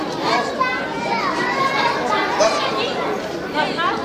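Several children talking and calling out over one another as they play, high voices overlapping in a busy jumble.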